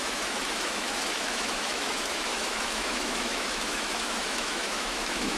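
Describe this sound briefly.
Steady rain falling.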